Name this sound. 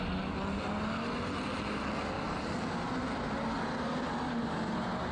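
race car engines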